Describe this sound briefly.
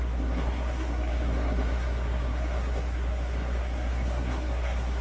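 FH200LC.3 hydraulic excavator's diesel engine running steadily while its bucket breaks and drags masonry rubble, giving intermittent sharp crashes and knocks of stone and concrete.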